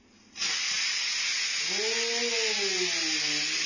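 Pressure cooker whistle going off: steam bursts suddenly from the weight valve about half a second in and keeps up a loud, steady hiss, the sign that the cooker has come up to pressure. From about two seconds in, a wavering tone rises and then falls over the hiss.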